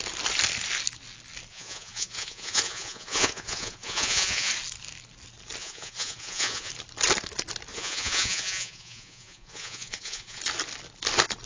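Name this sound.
card pack wrapper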